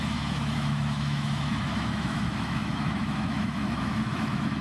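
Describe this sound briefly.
Massey Ferguson tractor working with Fella front and rear disc mowers cutting grass: a steady engine drone over the continuous whir of the mower discs.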